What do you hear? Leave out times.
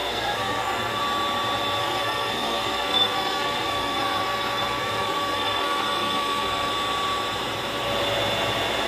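Shop vacuum running steadily together with a CNC-mounted router cutting wood, its motor making a steady high whine whose pitch wavers a little under the changing load of the cut.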